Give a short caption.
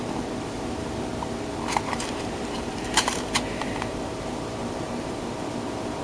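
Small flathead screwdriver prying at the plastic shell of a high-capacity airsoft magazine to open its BB hatch: scattered short clicks and scrapes.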